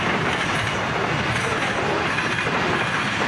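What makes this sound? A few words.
freight train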